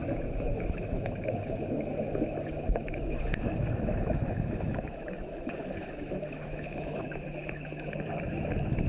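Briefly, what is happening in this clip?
A scuba diver breathing through a regulator underwater, heard through the camera housing. Each breath gives a short hiss on the inhale.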